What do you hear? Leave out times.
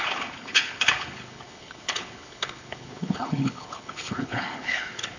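Scattered light metallic clinks and rattles of small bolts, nuts and hand tools being handled against a steel I-beam railing post, in short separate bursts with quiet gaps between.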